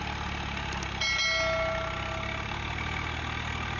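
Tractor diesel engine idling steadily. About a second in, a single metallic clang rings out and fades over about a second.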